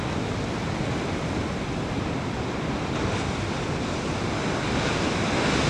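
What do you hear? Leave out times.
Rough Pacific surf breaking and washing around offshore rocks.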